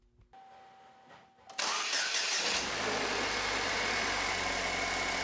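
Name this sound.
car engine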